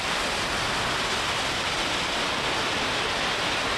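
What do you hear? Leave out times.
Steady wash of ocean surf: an even hiss with no separate waves standing out.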